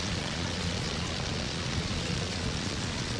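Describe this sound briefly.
Steady rush of water flowing over a low rock ledge.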